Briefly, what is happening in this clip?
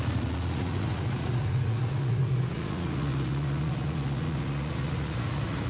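Twin-turbo Ford Cleveland V8 of a De Tomaso Pantera running on a chassis dyno at 6 psi base boost, the engine speed rising and falling several times.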